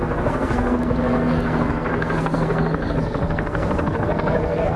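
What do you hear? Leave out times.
Helicopter flying overhead, its rotor beating steadily.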